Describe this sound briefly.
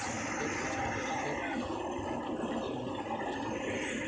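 Motorised rice thresher running steadily: its engine and threshing drum make a loud continuous mechanical noise while threshed grain streams out of its outlet.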